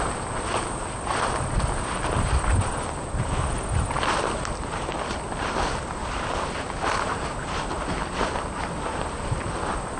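Footsteps walking through dry, overgrown grass, about one step a second, with a few dull thumps about one and a half to two and a half seconds in.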